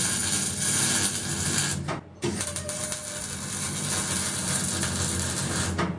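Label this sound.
welder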